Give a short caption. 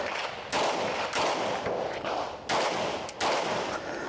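A string of handgun shots fired during a USPSA stage run, coming in quick groups of two or three with short gaps between, each shot ringing out across the range.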